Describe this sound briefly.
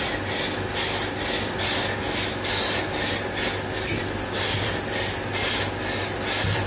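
A man's heavy, rhythmic breathing from exertion during burpee push-ups.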